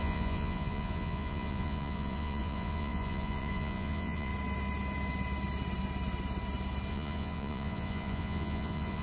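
A motor running steadily: a low, even rumble with a constant high-pitched whine over it, holding the same note throughout.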